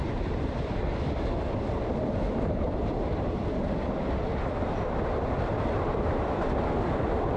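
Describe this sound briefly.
Diesel passenger train running steadily on the rails with a continuous rumble.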